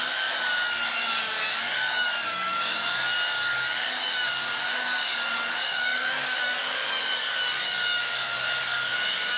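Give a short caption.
Electric angle grinder fitted with a sanding disc, running steadily while sanding a wooden door frame. Its high whine wavers slightly in pitch as the disc is worked across the wood.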